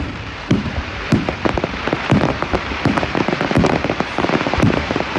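Aerial firework shells bursting in a string of sharp bangs. A dense, rapid crackle from crackling stars builds up under them and fills the second half.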